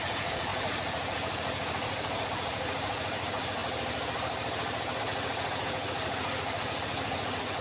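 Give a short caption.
Engine-driven vertical band sawmill running steadily under load as its blade cuts a teak log into slabs: a constant engine drone with the hiss of the blade in the wood.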